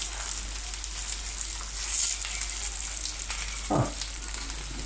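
Eggs frying on a carbon steel griddle over a stovetop burner: a faint, steady sizzle with small scattered crackles. A brief low sound comes about four seconds in.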